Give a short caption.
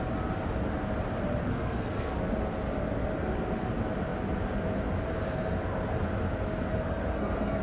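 Mall escalator running: a steady mechanical drone with a faint held hum.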